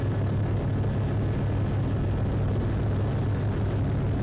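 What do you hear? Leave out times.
Helicopter rotor and engine noise heard from inside the cabin.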